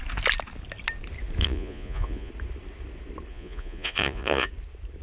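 Water sloshing against an action camera as it dips into and is held under shallow bay water: a muffled low rumble broken by a few sharp knocks and splashes, about a half and one and a half seconds in and a pair near the end.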